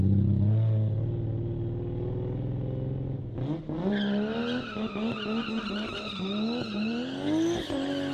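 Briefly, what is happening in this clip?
Nissan Silvia S14 drift car with a 1JZ-GTE turbo straight-six, revving up and down as it drifts.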